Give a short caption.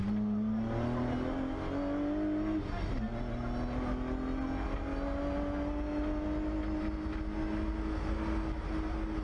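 BMW E30 rally car's engine at full throttle from inside the stripped cabin: the engine note climbs through the gears.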